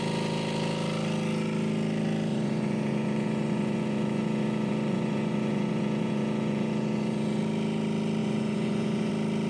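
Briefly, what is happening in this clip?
Reconditioned Carrier 5H60 six-cylinder open-drive refrigeration compressor running steadily on its V-belt drive during a no-load test, an even low-pitched mechanical running sound.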